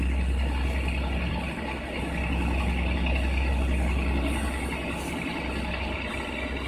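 Steady low drone of a passenger ferry's engine running under way, heard from the open deck, with wind rumbling on the microphone.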